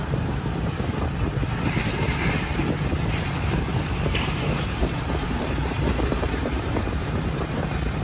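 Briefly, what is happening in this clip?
Steady drone of a motorcycle ride: the engine running at an even cruising speed under road and wind noise.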